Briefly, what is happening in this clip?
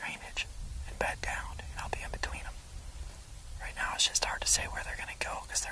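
Men whispering to each other in short, hushed exchanges, with a steady low rumble underneath.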